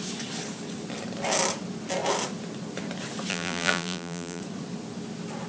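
Pen drawing on paper: a few short scratchy strokes, the longest about one and a half seconds in, then some light ticks of the pen tip on the page.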